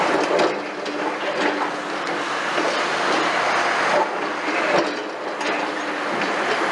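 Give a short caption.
Liebherr R960 demolition excavator's engine and hydraulics running steadily while its bucket digs and scrapes through concrete rubble, with debris rattling and a few sharp clanks.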